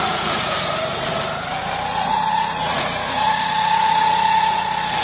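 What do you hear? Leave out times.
Small petrol engine of a walk-behind meadow mower running fast while its chain-flail rotor shreds grass and brambles. The engine note sags and recovers several times as it bogs under the load of the brush.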